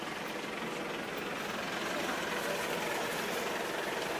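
A vehicle engine idling steadily, slightly louder from about two seconds in.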